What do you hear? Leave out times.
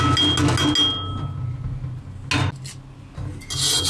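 Hand wire brush scrubbing a fresh weld bead on thin square steel tube, metal bristles scraping over the metal in quick back-and-forth strokes, several spells of strokes with short pauses between them.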